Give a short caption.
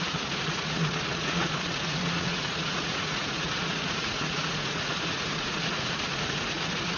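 Cessna 172N's four-cylinder Lycoming engine and propeller droning steadily in flight, heard from a camera outside the airframe with a strong rush of wind over it.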